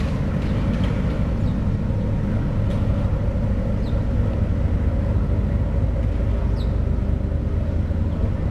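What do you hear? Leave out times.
Car ferry Ishitegawa's diesel engines running steadily under way as it pulls away from the pier, a continuous low rumble with propeller wash.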